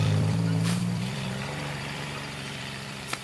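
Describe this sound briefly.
Off-road SUV engines (Mitsubishi Pajero Sport and Toyota 4Runner) revving up and down as the trucks plough through deep snow, their pitch rising and falling with the throttle.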